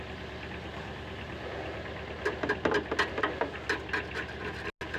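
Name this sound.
brake drum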